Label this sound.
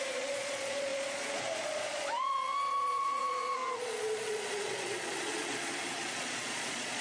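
flame jet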